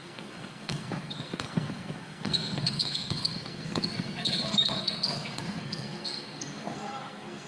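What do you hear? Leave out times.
Basketball game on a wooden indoor court: the ball bouncing on the hardwood floor again and again, sneakers squeaking as players cut, and players calling out now and then.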